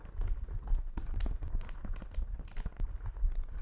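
A rapid, irregular run of sharp clicks and taps, like typing, over a low rumble.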